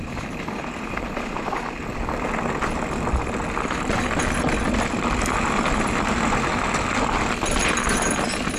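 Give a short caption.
Mountain bike rolling down a rocky dirt trail: tyres crunching over gravel and loose stones, with the bike rattling and knocking over bumps, a few heavier thumps among them.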